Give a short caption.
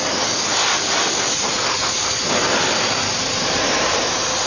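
Water spraying onto a muddy off-road motorcycle to wash it.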